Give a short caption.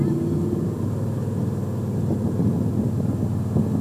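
Engine of a lifted 1972 Ford Bronco running steadily as the truck crawls slowly up a steep rock slope off-road.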